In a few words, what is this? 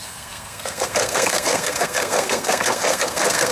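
goose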